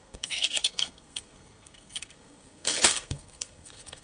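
Plastic model-kit sprues being handled against their clear plastic bag and paper instruction sheet: a short burst of rustling and clicking about half a second in, then a louder rustle about three seconds in.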